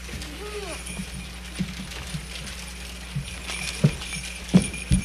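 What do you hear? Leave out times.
Children's footsteps and shuffling knocks on a stage platform, scattered through.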